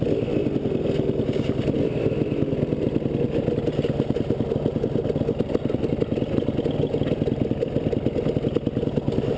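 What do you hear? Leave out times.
Dirt bike engine idling steadily, a fast even beat of firing pulses.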